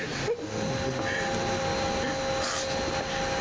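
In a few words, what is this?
machinery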